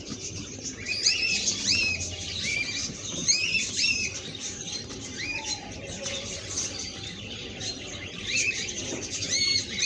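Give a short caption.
Small birds chirping and tweeting continuously, many short high calls overlapping one another.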